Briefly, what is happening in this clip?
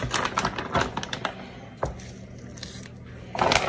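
Thin plastic bag crinkling and rustling as a whole raw chicken is pulled out of it by gloved hands.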